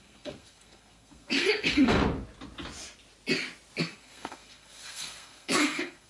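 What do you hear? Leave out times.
A boy coughing again and again in short fits of one to three coughs.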